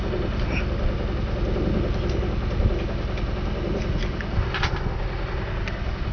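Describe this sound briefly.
A steady low rumble, with a few light clicks and taps as taped wires and connectors are handled in a boat's engine bay.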